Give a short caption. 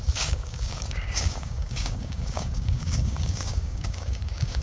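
Footsteps walking through dry leaf litter and grass, a string of irregular crunching steps, with wind rumbling on the microphone underneath.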